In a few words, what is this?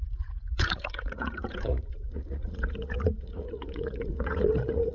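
water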